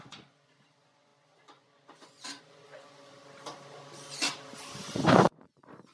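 Cordless drill running in a short burst near the end, driving a screw through a plastic crate into pallet wood and stopping abruptly. Before it come a few light knocks and rattles from the plastic crates being handled.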